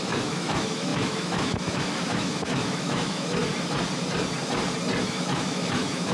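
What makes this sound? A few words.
treadmill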